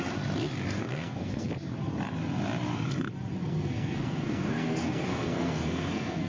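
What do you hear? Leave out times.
Motocross dirt bike engines running and revving on the track, pitch rising and falling with the throttle, alongside spectators' voices.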